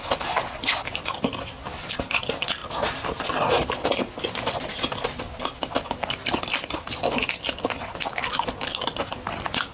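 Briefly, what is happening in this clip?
Close-miked biting and chewing of crispy, chili-coated fried chicken: rapid, irregular crunches and crackles, one after another.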